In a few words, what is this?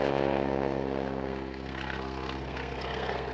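propeller aircraft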